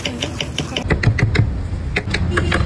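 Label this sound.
knife chopping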